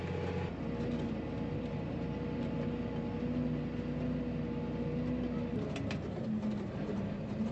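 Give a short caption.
Tractor running steadily under load while pulling a planter, heard from inside the cab: a constant hum with a steady whine, its pitch shifting slightly a few times.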